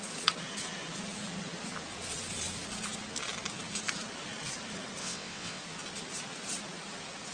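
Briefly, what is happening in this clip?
Small origami paper being folded and creased by hand.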